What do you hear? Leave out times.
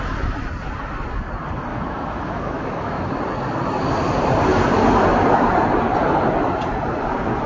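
Toden Arakawa Line streetcar running in toward the platform, its running noise mixed with road traffic.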